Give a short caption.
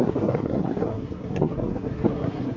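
Wind buffeting the microphone on open sea, with water washing and splashing around small boats.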